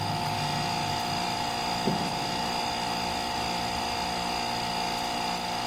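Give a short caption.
Hydraulic pump of a concrete compression-testing machine running with a steady hum while it slowly raises the load on a concrete test cylinder.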